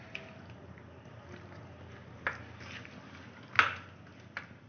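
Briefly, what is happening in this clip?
A hand squishing chicken lollipops through a thick cornflour marinade in a steel bowl, soft and wet, with a few sharp clicks against the bowl.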